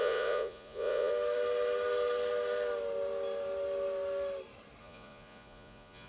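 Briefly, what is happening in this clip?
A narrow-gauge steam train rumbles along with scattered clicks and clanks from its wheels and cars.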